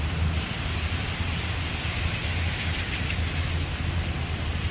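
City street traffic on a wet road: a steady low rumble of engines with the hiss of tyres on wet pavement, which swells a little as a vehicle passes about halfway through.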